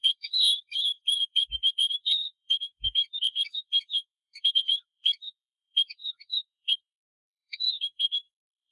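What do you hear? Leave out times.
A colony of white-headed munias chattering: rapid, high, thin chirps running together in long bursts.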